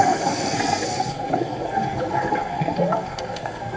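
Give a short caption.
Scuba diver breathing through a regulator underwater.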